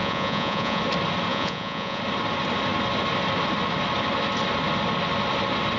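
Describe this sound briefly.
Warner & Swasey No. 3 ram-type turret lathe running under power with a steady whine. Several sharp clicks come as the apron's forward/reverse feed lever is shifted, and the running sound dips briefly after some of them.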